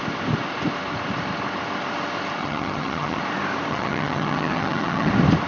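John Deere tractor's diesel engine running steadily while its Hi-Spec slurry tanker is coupled to a fill hose. There are a couple of low thumps near the end.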